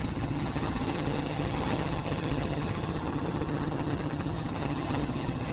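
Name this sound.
ATV engine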